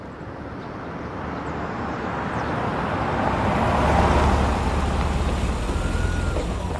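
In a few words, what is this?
treadmill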